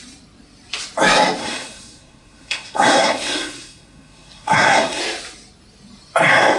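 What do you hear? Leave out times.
A man breathing hard through a set of barbell back squats.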